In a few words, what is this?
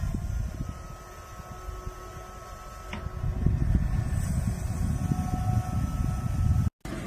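fan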